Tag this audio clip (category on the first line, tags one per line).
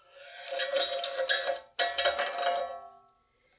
Sound effects > Other mechanisms, engines, machines
Foley
Perc